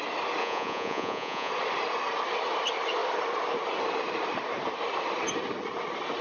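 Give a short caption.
WDM3A ALCO diesel-electric locomotive.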